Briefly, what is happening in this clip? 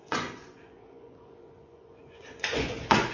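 A long wooden stick carried in a golden retriever puppy's mouth knocking against hard surfaces.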